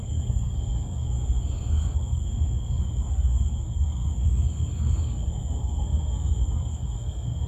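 Steady, unbroken high-pitched chorus of night insects, over a low rumble.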